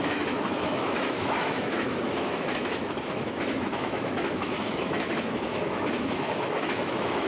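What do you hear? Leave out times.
CSX double-stack intermodal freight train passing at speed.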